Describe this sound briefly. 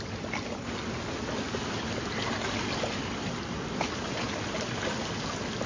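Small waves lapping and splashing close by, with scattered little splashes, over the steady sound of a motorboat running out on the water.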